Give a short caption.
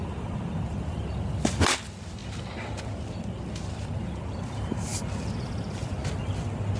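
Avarice G2 slowpitch softball bat hitting a softball off a batting tee.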